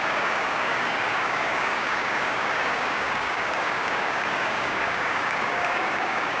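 A large audience applauding, a steady, even wash of clapping.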